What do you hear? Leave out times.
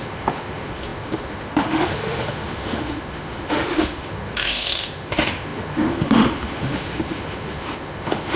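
Cardboard box being opened and paper coffee-bean pouches handled: irregular rustling, crinkling and small taps and knocks, some sharp and loud.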